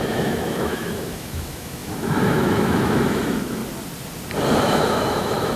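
A woman's slow, deep breathing: three long breaths, each lasting about one and a half to two seconds.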